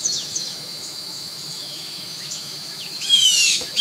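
Songbirds faintly chirping, then one louder phrase of quick repeated high notes near the end.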